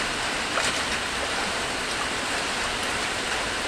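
Steady rain falling on open water, an even hiss of drops pattering on the surface.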